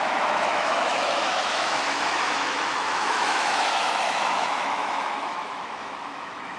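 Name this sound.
jet aircraft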